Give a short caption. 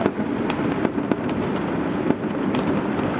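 Many firecrackers and fireworks going off at once across the city: a continuous crackle of overlapping bangs with sharp cracks all through.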